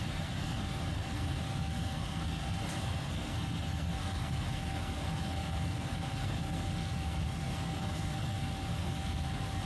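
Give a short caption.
Steady low mechanical rumble of kitchen machinery with a constant thin whine over it, and a few scattered clinks and knocks.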